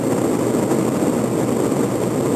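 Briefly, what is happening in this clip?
Steady cabin noise inside a BMW E90 3 Series at high Autobahn speed: engine, tyre and wind noise blended into one even drone, with a low steady hum underneath.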